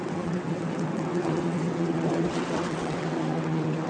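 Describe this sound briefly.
A boat engine droning steadily over a haze of wind and water noise.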